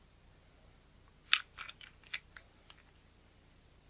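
A quick run of about seven crisp, sharp crackles over a second and a half, the first the loudest, from hands getting a fresh lens-cleaning cloth ready on the workbench.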